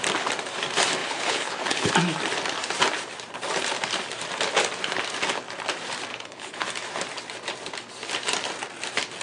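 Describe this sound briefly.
Packing paper being pulled out of a cardboard box and crumpled in the hands: an irregular, continuous run of crinkling and rustling.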